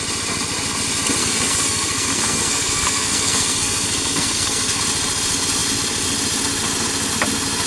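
Small engine running steadily, driving a motorized corn sheller.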